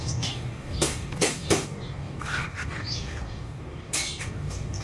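Outdoor ambience at a building site: a few short sharp taps about a second in and again near the end, with faint bird chirps over a steady low hum.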